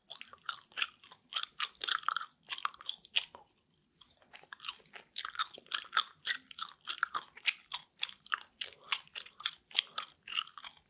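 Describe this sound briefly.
Close-miked gum chewing.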